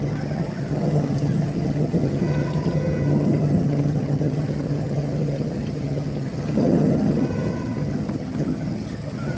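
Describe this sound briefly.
Torrential rain hissing steadily onto a flooded street, with loud low rumbles of thunder.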